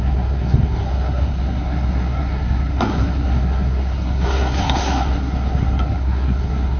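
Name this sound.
garbage truck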